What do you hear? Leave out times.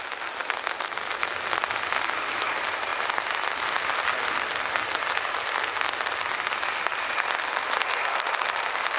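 Heavy rain pattering densely, a steady crackling hiss with no deep rumble under it.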